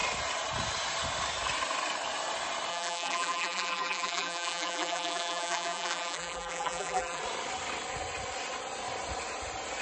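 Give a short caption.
Corded electric hedge trimmer running steadily, its blades cutting through overgrown vines along a garden wall.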